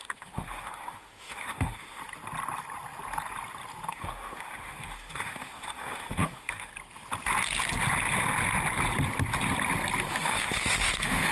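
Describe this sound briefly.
Kayak on a river.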